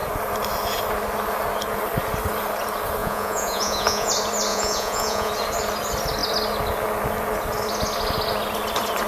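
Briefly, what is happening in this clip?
Electric bike's motor humming steadily at one pitch, a buzzing whine, over a rough low rumble from the ride.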